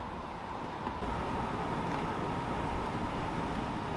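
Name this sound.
vehicle noise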